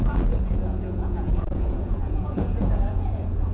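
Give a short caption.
JR West 103 series electric train heard from inside the cab: a steady low motor hum with wheel and rail rumble.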